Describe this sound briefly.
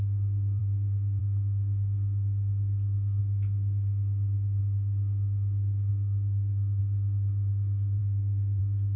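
Steady electrical hum from an induction heater rig: one low, pure tone at an unchanging level. A few faint ticks sound above it.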